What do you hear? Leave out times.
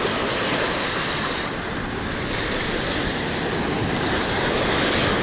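Surf breaking and washing up a sandy beach, a steady rush that swells and eases, with wind buffeting the microphone.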